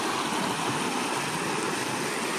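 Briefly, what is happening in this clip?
Shallow stream running over stones.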